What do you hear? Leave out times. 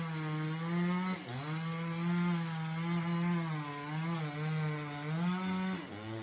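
Two-stroke chainsaw cutting wood, its engine revving high and sagging under load over and over.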